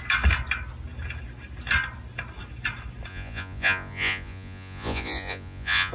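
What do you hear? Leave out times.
Scattered metal clicks and clinks of a threaded bearing press being unscrewed from a bicycle wheel hub and taken apart.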